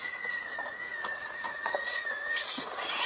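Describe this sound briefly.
Micro RC rock crawler's small brushless motor and geartrain whining as it crawls under throttle: a thin, high, steady whine that wavers slightly.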